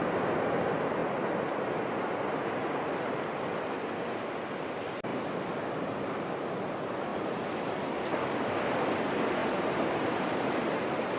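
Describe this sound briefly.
Shallow surf washing in over flat wet sand at the water's edge.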